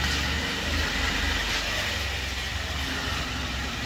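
Small umbrella stroller's plastic wheels rolling over a concrete floor, a steady rattling rumble.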